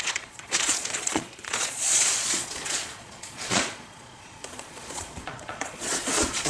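Clear plastic packaging bag crinkling and rustling as a bagged, coiled gas hose is handled, in several bursts loudest about one and a half to two and a half seconds in, with a few sharp knocks.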